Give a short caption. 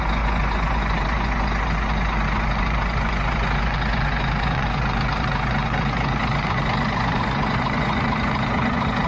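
Scania Irizar coach's rear-mounted diesel engine idling steadily.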